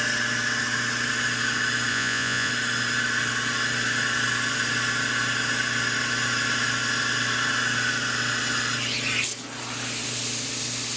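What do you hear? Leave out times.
Aquatec 220 psi diaphragm pump of a portable carpet-cleaning heater unit running steadily with a hum, while a number 2 jet sprays hot water continuously at about 250 psi with a steady hiss.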